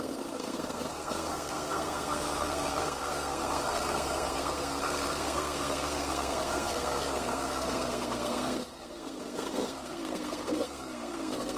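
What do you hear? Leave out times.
Yamaha YZ125 two-stroke dirt bike engine revving under hard riding, its pitch climbing and falling through the gears with several brief dips in loudness.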